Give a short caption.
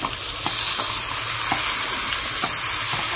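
Dal, dried red chillies, curry leaves and onions sizzling in hot oil in an aluminium kadai, with a spoon stirring and clicking against the pan.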